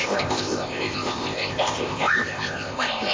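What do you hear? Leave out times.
Indistinct chatter of several people talking at once close by, with no clear words.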